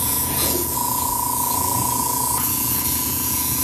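Airbrush spraying orange food colouring onto a tray of leaf decorations: a steady hiss of air and colour, with a steady whine underneath.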